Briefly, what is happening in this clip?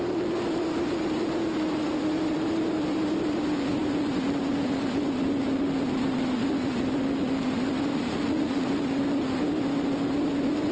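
BMW F800GS's 798 cc parallel-twin engine running on the road under wind rush on the microphone.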